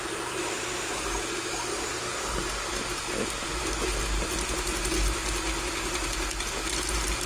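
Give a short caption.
RigidBot 3D printer printing: the stepper motors buzz and whir as the print head moves, over a steady fan hiss.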